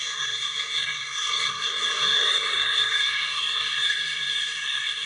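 Steady high hiss with a faint buzz running through it.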